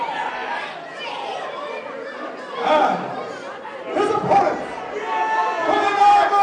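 A ring announcer's voice through the hall's PA system, echoing, with crowd chatter underneath; near the end he draws out a few long held words.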